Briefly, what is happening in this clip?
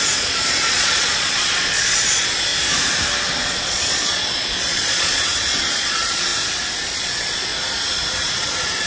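Steady factory machinery noise from a steel-grating workshop.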